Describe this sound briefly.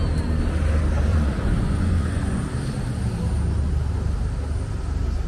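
Steady low engine rumble from a tour boat passing on the river, mixed with road traffic.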